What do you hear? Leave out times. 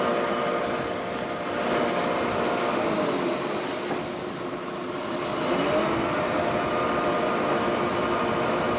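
Machinery running steadily: a hum of several steady tones over a loud hiss.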